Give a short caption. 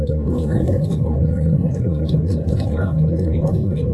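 Steady low rumble from inside a moving Lagos molue bus.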